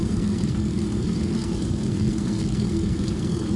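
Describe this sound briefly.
Classic Japanese four-cylinder motorcycles idle and pull away one after another, their exhausts running as a steady engine hum.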